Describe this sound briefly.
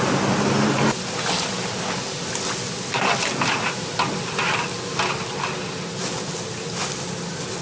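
Glutinous-rice donut balls sizzling as they deep-fry in hot oil, with a wire mesh strainer clinking and scraping against the metal pot.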